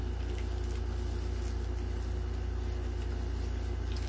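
Steady low hum throughout, with a few faint soft squishes and clicks of durian being eaten.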